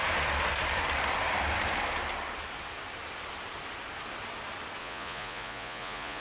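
Model train cars rolling along a shelf-mounted O-gauge track, a steady rumble with a low hum as they pass close by, fading to a quieter steady rolling sound about two seconds in as the train moves away along the shelf.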